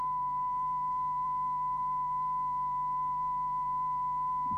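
A steady, unbroken 1 kHz test tone with a faint overtone: the tone modulating the signal generator's carrier, received and played by the Realistic TRC1001 CB radio under receiver alignment.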